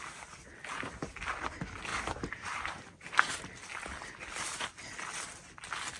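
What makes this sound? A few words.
footsteps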